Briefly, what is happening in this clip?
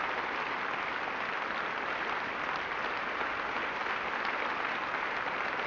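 A large concert-hall audience applauding, steady and dense throughout. The orchestra's last chord dies away in the first moment.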